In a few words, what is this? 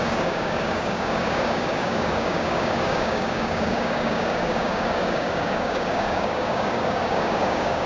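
heavy machinery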